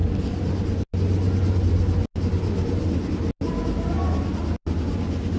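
Colored pencil scratching on paper over a low steady hum. The sound cuts out completely for an instant about every second and a quarter, four times.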